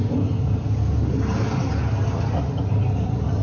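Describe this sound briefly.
Steady low rumble, with faint voices in the background.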